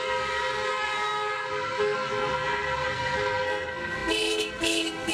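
Several car horns honking in celebration, long held blasts overlapping one another, breaking into short repeated toots from about four and a half seconds in.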